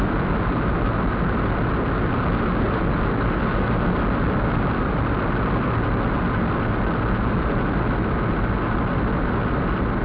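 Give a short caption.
Steady road and engine noise inside a car's cabin while cruising at highway speed, an even hiss and rumble with no distinct events.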